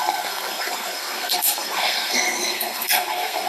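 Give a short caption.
A metal spoon clinking against a ceramic bowl while dry spices are stirred into gram flour.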